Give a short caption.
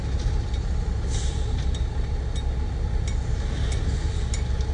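Heavy diesel engine of a tipper truck running steadily while its trailer tips a load of earth.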